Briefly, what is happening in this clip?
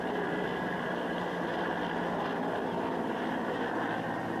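Mil Mi-17 helicopter flying over.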